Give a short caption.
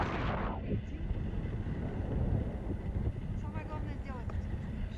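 Wind buffeting a camera microphone from the airflow of a tandem paraglider in flight.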